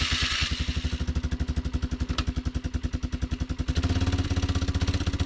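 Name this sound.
ATV engine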